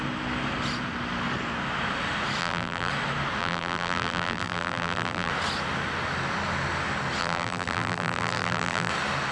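Boeing 737-700's CFM56 jet engines at takeoff power: a steady, loud rush of jet noise as the airliner rolls and climbs away. Steady low tones underneath come from the spinning propellers of taxiing turboprops.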